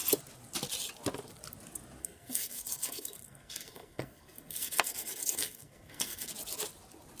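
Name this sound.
knife cutting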